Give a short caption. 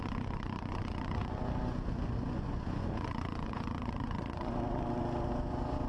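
CCM R30 supermoto's 644 cc single-cylinder engine under way, its pitch climbing as it accelerates and dropping at gear changes, a couple of times over, with wind noise on the microphone.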